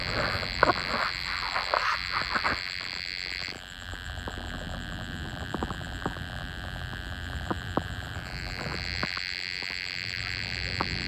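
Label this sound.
animal call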